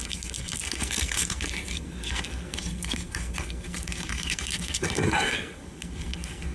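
Close-up chewing of food: many quick wet clicks and small crunches, with one brief louder low sound about five seconds in.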